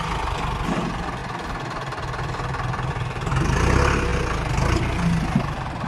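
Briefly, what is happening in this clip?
Farm tractor's diesel engine running under load as it pulls a disc plough through the soil.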